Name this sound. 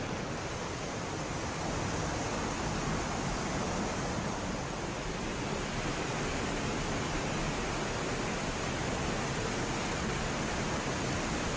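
stream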